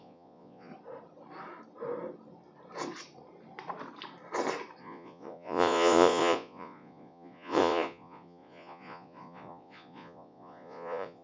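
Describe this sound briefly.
Close-miked wet chewing and mouth sounds of a person eating braised chicken with glass noodles, with many small clicks and smacks.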